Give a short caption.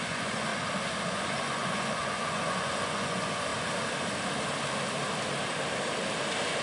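CLAAS Lexion 7500 Terra-Trac combine harvesting corn: its Mercedes-Benz OM470 six-cylinder diesel running under load, mixed with the steady whir and whine of the threshing machinery.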